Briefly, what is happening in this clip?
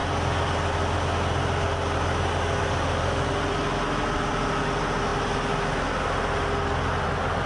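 Caterpillar 988H wheel loader's diesel engine running steadily close by during a cycle test.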